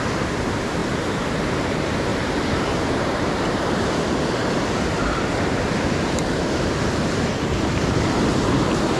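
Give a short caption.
Ocean surf breaking and washing up a sandy beach in a steady wash of noise, with wind on the microphone.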